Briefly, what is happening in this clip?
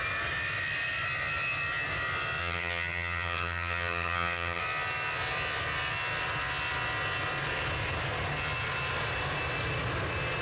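Airbus A320's twin CFM56 turbofan engines spooling up to takeoff thrust.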